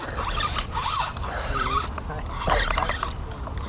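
Spinning reel working as a small jack is reeled in: two short spells of high whirring in the first second and a half, then quieter handling with a couple of sharp clicks.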